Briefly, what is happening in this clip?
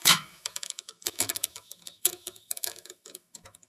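Small neodymium magnet balls clicking sharply as they snap together, in quick runs of single clicks, between stretches of softer rattling as slabs of balls are slid and pressed into place on a tabletop.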